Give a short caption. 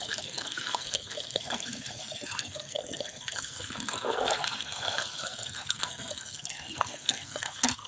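Water running and gushing into a woven basket fish trap, with splashing as a plastic sieve-basket is dipped in to scoop out small fish.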